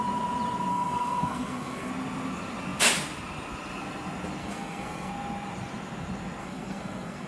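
Newag Impuls electric multiple unit pulling away, its traction drive whining at one steady pitch, then gliding slightly up and fading as it draws off. A short, sharp hiss about two and a half seconds in is the loudest sound.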